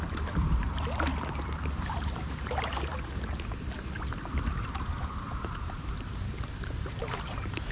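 Wind rumbling on the microphone over water, with irregular small splashes and lapping near a float tube.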